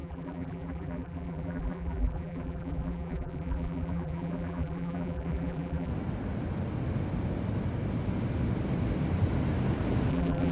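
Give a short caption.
A passenger train hauled by an EP07 electric locomotive pulls into the station.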